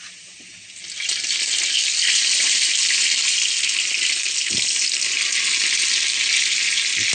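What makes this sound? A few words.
sizzling plate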